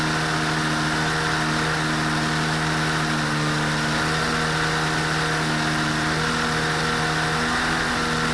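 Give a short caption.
Rotax 503 two-cylinder two-stroke engine of an ultralight airplane idling steadily with its propeller turning. The idle is set too low, low enough that the engine could die.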